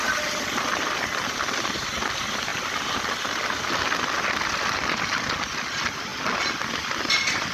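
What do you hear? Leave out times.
Steady road noise heard from a moving vehicle: tyre and engine noise with no single event standing out.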